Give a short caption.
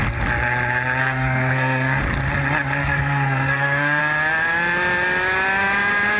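IAME X30 125cc two-stroke kart engine, recorded on board, running hard through a lap. Its revs climb along the straights and fall away under braking into corners.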